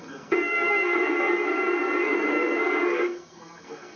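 Scanner radio keying up about half a second in: a loud, steady, noisy transmission with several held high tones, lasting nearly three seconds before it cuts off suddenly.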